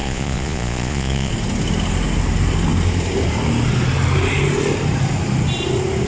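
Street traffic, with motorcycles and cars passing close by. The engine noise grows louder from about one and a half seconds in and eases off near the end.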